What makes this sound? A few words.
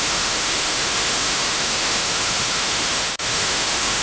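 hiss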